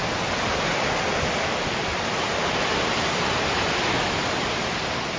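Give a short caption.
Ocean surf breaking on a sandy beach.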